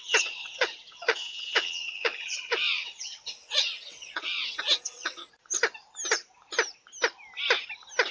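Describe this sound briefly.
Purple gallinule calling.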